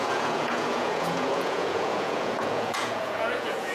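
A few sharp clicks of plastic chess pieces being set down and a chess clock being pressed during a blitz game, the loudest about three seconds in, over a low murmur of voices.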